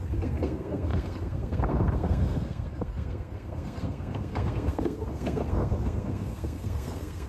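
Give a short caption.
Passenger coach of a steam-hauled train running along the line: a steady wheel-and-rail rumble with the clickety-clack of rail joints and irregular louder surges.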